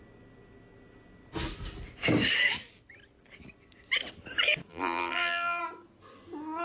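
A cat meowing: two long drawn-out meows in the second half. These follow two short, loud noisy sounds about one and two seconds in, after a nearly quiet start with a faint steady whine.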